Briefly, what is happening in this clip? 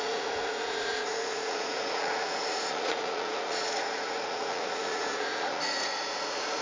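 Landis surface grinder taking a light half-thousandth pass across straight edge castings on slow table feed. The wheel's hissing grind comes and goes at intervals over the machine's steady hum.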